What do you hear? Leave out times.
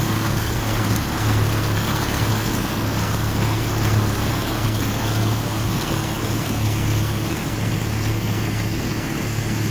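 Motorboat running at speed: a steady engine drone under the rush of spray and water along the hull.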